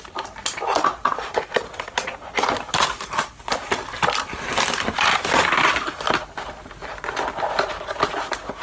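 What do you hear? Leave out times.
Packaged school supplies being handled and put into a plastic crate.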